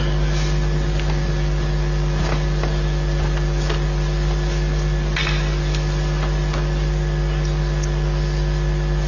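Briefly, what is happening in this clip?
Steady low hum under near-quiet snooker play, with a few faint knocks.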